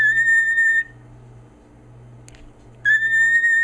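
Cockatiel whistling two short, steady single notes about three seconds apart, each lasting under a second. The notes are its answer to a question, counted out one by one.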